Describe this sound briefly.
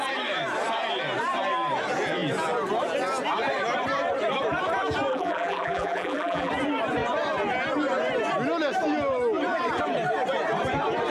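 Speech: a man talking loudly into a hand-held microphone over the chatter of a dense crowd, with several voices overlapping.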